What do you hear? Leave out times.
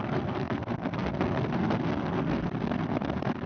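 Wind buffeting the microphone and road noise from a Honda ST1300 Pan European motorcycle cruising at steady speed, with a faint steady hum running underneath.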